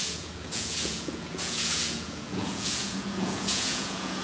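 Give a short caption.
Oyster mushroom pieces in a flour and cornstarch coating being shaken in a sealed plastic container to coat them. Each shake is a dry swishing rush, several shakes at irregular intervals.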